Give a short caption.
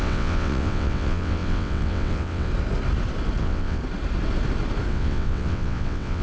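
Kawasaki Ninja 650 parallel-twin motorcycle on the road at speed: a loud, steady rush of wind over the camera microphone, with engine and road noise beneath.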